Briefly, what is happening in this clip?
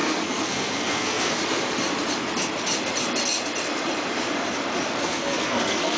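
Freight train flatcars loaded with maintenance-of-way machines rolling steadily past, their steel wheels clattering on the rails.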